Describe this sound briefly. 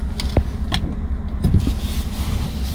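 Car driving, heard from inside the cabin.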